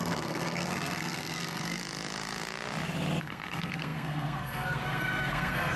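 A first-generation Chevrolet Camaro convertible's engine running at a steady low note as the car pulls away and drives off.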